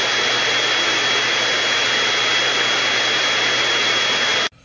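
Handheld electric blower running steadily, a loud rush of air with a high, steady whine over it, blowing clumps of shed fur across a tiled floor; it cuts off suddenly near the end.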